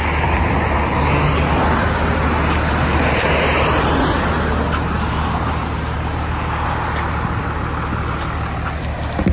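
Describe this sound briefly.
Toyota Yaris Cross's 1.5-litre three-cylinder engine idling with a steady low hum, its bonnet open.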